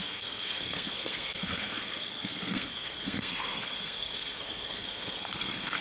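Steady high insect chirring, typical of crickets at night, with a few scattered knocks and soft crunching thuds from a spotted hyena and a Nile crocodile feeding at a carcass: a sharp click about one and a half seconds in, then soft thuds near the middle.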